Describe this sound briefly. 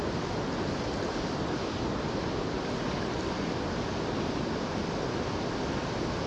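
Fast-flowing river water rushing past, a steady loud wash with no breaks.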